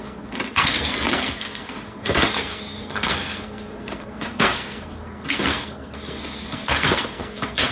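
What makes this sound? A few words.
pretzels in bag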